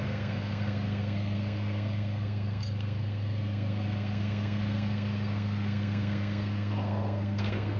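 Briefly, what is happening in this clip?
1962 Mercury Monterey's 352 FE V8 idling steadily, with a few light clicks over it.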